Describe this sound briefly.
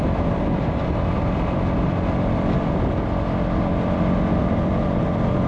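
Honda FourTrax Foreman ATV's single-cylinder engine running steadily while riding along a dirt trail. Its note changes abruptly late on.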